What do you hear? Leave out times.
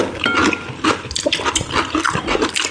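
People eating ginseng chicken soup (samgyetang): repeated loud slurps of broth and chewing. Light clicks of wooden spoons and chopsticks against ceramic bowls come in between.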